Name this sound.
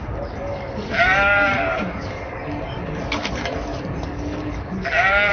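sheep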